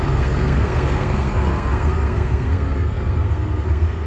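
Farm tractor's diesel engine running steadily with a low engine note as a tractor pulling a decorated wagon goes past.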